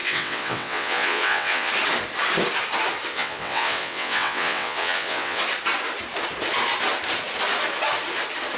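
Latex 260 twisting balloons squeaking and rubbing against one another as they are twisted and handled, a dense, unbroken run of squeaks and crinkles.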